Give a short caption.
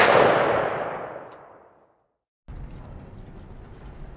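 Outdoor street ambience with a low rumble.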